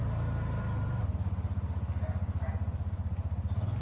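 Bajaj RE three-wheeler's single-cylinder engine running while under way, a steady fast low putter heard from the driver's seat.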